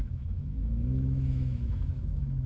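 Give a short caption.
Car engine and road rumble heard from inside the cabin while driving, steady and low.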